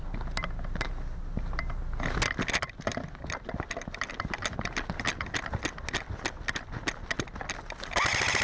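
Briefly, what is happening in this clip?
A player running through grass and brush with rustling and irregular footfalls.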